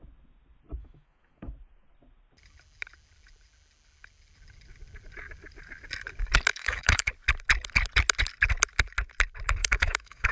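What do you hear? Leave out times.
Water rushing past an underwater camera as a floating duck lure is pulled through the water, with irregular knocks and swells.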